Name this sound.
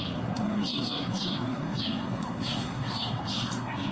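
house sparrow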